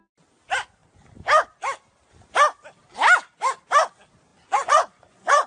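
A dog barking repeatedly: about ten short, high-pitched barks, some in quick pairs, at irregular spacing.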